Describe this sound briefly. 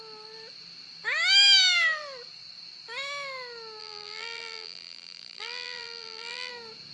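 Young cat meowing over and over, about eight meows of varying length, some in quick pairs.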